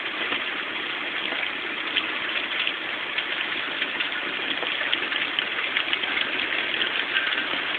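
Heavy rain falling in a steady hiss, with individual drops tapping sharply against the glass, the taps growing more frequent in the second half and one sharper tap near the end.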